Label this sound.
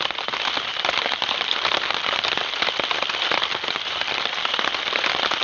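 rain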